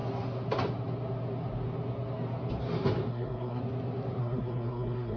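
Steady kitchen hum with a few clinks of a metal ladle and wire whisk against a pot of simmering gravy; the sound cuts off suddenly near the end.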